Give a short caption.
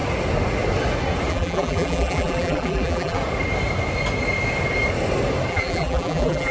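Freight train of loaded-looking hopper wagons rolling past on a curve: a steady rumble of steel wheels on rail.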